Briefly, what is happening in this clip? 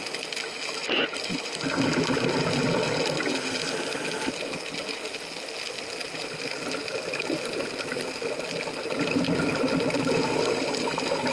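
Scuba diver's regulator heard underwater through the camera housing.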